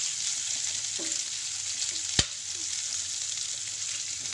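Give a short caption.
Chicken pieces sizzling steadily in oil and spice paste in a frying pan.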